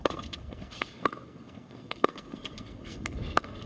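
Pickleball paddles striking the hard plastic ball in a doubles rally: a sharp, hollow pock about once a second, each with a brief ring.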